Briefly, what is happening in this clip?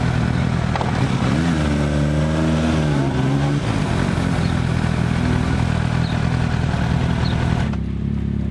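A small motor vehicle's engine running close by.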